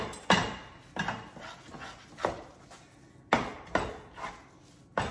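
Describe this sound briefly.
A spatula knocking and scraping against a cooking pan while stirring sugar syrup into thick turmeric and gram-flour barfi mixture.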